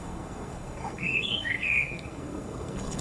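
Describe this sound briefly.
Small birds chirping in three short flurries.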